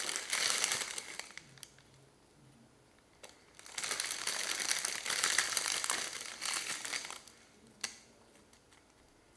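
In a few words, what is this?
plastic packet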